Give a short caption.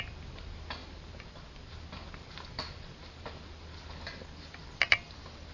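Sharp clicks and taps of a hiker stepping across rocks.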